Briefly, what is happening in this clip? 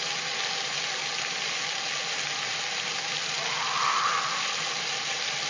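Splash-pad fountain jets spraying water onto wet paving, a steady hiss.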